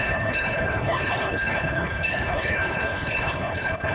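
Train running, a steady rumble with a few steady tones held throughout, mixed with the murmur of a crowd.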